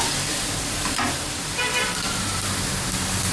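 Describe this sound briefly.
Egg-dipped bread slice frying in ghee in a frying pan, a faint steady sizzle.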